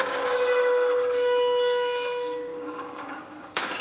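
Electric kiln lid swinging open on its spring-loaded hinge: a steady squeal that fades over about three seconds, then a sharp clack as the lid comes to rest.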